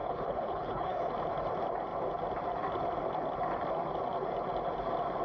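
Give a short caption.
Polly V miniature live-steam locomotive running along its track, heard from the footplate: a steady, fast mechanical running noise from the engine and wheels, with no pause or change.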